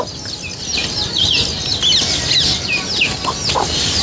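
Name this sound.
chicken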